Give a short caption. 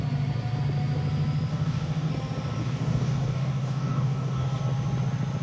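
Class 68 diesel locomotive's Caterpillar V16 engine under full power, loud and heavy.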